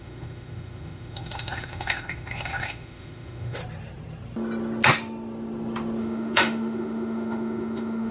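Milk poured into a stainless steel saucepan, a soft splashing trickle. Then comes one sharp, loud metallic click and, about a second and a half later, a second, quieter click from the tabletop gas stove the pan sits on.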